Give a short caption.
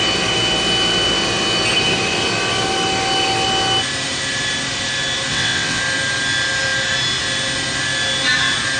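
Five-axis CNC machining center milling an A7075 aluminium block with a small R2 ball end mill: a steady spindle and cutting whine over a noisy hiss.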